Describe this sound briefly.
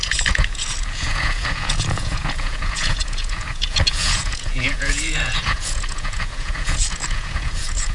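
Spinning reel cranked steadily by hand while reeling in a hooked fish, under continuous rustling and rubbing of jacket fabric against the chest-mounted camera and a low wind rumble, with a couple of short vocal sounds from the angler.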